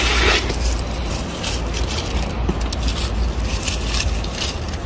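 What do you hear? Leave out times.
Gloved hand scraping and gathering dry fallen leaves from gravelly soil.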